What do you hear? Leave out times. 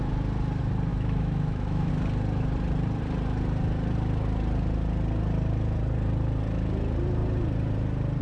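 Motorcycle engine running steadily at low speed, heard from on the bike as it rolls slowly along.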